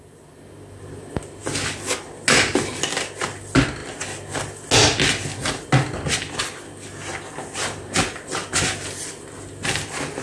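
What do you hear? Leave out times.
Hands kneading sticky bread dough in a plastic mixing bowl: irregular squishing and rustling, with a few sharper slaps or knocks of the dough against the bowl.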